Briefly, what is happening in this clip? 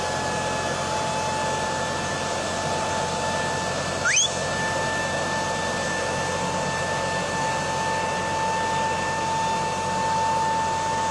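Tractor-mounted air-blast mist sprayer running at work.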